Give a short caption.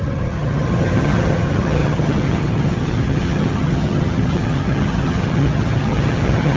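Electric freight train passing close at speed without stopping.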